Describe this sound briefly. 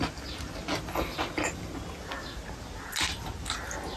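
Close-up wet chewing and lip smacking of a person eating rice and chicken gravy by hand, a string of short irregular smacks and clicks.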